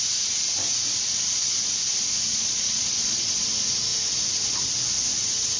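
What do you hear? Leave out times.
Compressed air rushing through a car tyre's valve on a tyre-changing machine.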